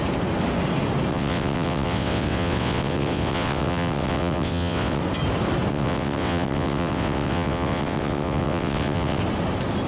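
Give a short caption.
Union Pacific freight train rolling past, a steady rumble of cars with the clickety-clack of wheels, and brief high wheel squeals several times.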